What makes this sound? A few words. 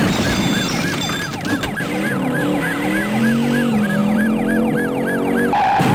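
siren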